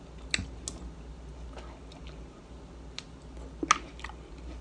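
A person chewing cherries: scattered soft, wet mouth clicks, with two sharper clicks about half a second in and just before four seconds in.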